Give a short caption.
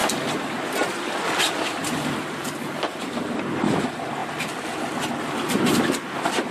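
Wind and choppy sea around a small open boat: a steady rush of noise with frequent short knocks and splashes of water against the hull.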